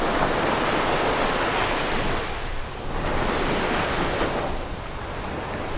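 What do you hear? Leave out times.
Small surf breaking and washing up a sandy beach, in rising and falling surges.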